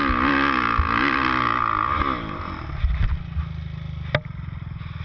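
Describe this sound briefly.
Kawasaki KX450F dirt bike's four-stroke single-cylinder engine idling steadily, with a few sharp knocks.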